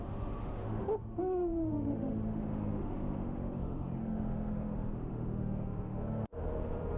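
Yamaha Smash underbone motorcycle running at road speed, with a steady low rumble of engine and wind on the helmet-mounted camera. About a second in, a long hooting voice call slides slowly down in pitch. The sound drops out for an instant near the end.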